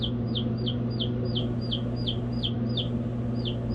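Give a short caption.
Baby chicken chick peeping.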